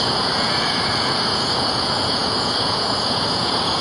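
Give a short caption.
Crickets chirring in a steady night chorus, a continuous high-pitched drone over faint outdoor hiss.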